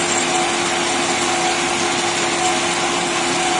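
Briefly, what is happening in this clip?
Small CNC lathe drilling into a spinning metal bar with a turret-mounted twist drill: a steady whine from the spindle and drive, with the hiss of the drill cutting.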